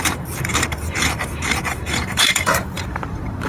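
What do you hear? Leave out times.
Channel-lock pliers working the metal union nut of a water pressure regulator: scattered sharp metal clicks, clinks and scrapes as the pliers' jaws are reset and the nut is turned loose.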